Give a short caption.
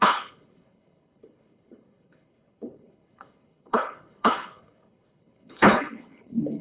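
Kitchen knife chopping through butter onto a cutting board.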